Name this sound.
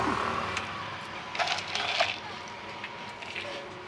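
vehicle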